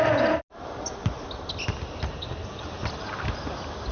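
Basketball bounced on a hardwood court: faint, short, irregular bounces over low arena hubbub. They follow a sudden break under a second in, where a louder voice cuts off into a moment of silence.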